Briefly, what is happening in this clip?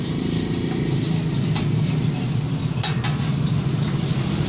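Martabak telur frying on a flat pan: oil sizzling.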